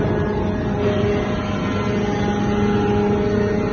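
Metal powder briquetting press running, with a steady machine hum made of several held tones. This is typical of its hydraulic power unit during a pressing cycle.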